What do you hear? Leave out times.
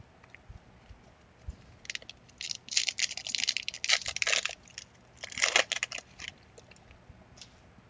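Plastic wrapping on a box of trading card packs crinkling and tearing as it is pulled open by hand. It comes in four bursts of crackling with short pauses between them.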